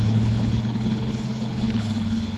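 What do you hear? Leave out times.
Small gas outboard motor on a Pelican Bass Raider boat running at a steady pitch.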